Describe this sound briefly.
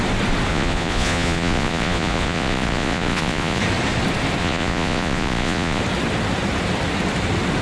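Steady rain falling onto a puddled flat surface: a dense, even hiss of drops hitting water, with a few louder close drops and short thumps now and then.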